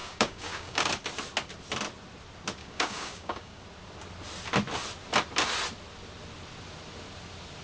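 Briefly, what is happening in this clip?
Irregular knocks, thuds and scraping as a shower pan is worked into a wooden stud frame and pressed down onto the van floor.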